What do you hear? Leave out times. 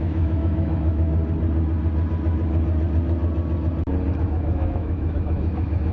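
Steady, loud low mechanical drone with a stacked hum, from a diesel ground power unit running beside a parked Sukhoi Su-27 before engine start.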